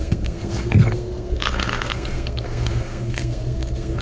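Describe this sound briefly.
Hyundai Elevator passenger car travelling between floors: a steady low hum inside the car.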